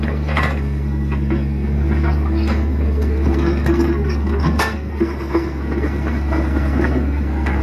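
SANY mini excavator's diesel engine running steadily while it digs, with scattered knocks and scrapes of the bucket on soil and broken concrete. The engine's low hum thins out briefly a little before the middle.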